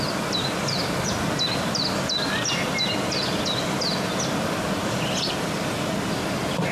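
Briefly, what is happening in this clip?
Small songbirds singing in the background.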